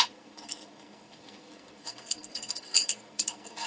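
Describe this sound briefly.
Light-tent frame tubes being pushed into plastic three-way corner connectors and handled: irregular clicks, knocks and light clatter.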